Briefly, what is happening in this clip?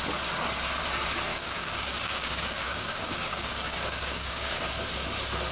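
Pointed gourd (potol) sizzling steadily as it fries in hot oil in a steel kadai.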